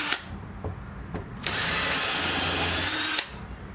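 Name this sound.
cordless drill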